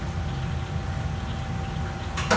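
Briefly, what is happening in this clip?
Kitchenware clattering as a cook handles things.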